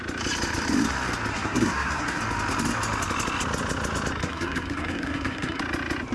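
Dirt bike engine running steadily, with a quick rev up and back down near the end.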